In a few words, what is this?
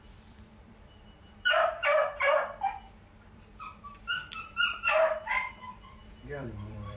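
dog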